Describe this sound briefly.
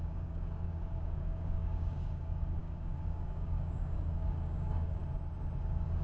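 Semi-trailer truck's diesel engine and road noise heard inside the moving cab: a steady low drone with a thin high whine over it.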